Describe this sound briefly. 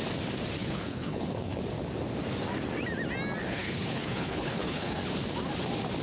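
Steady rush of wind on the microphone over the wash of ocean surf on the beach.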